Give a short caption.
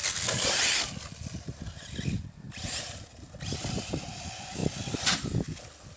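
Arrma Typhon 6S electric RC buggy driven hard across a grass track, its brushless motor and tyres rising and falling in irregular bursts of throttle.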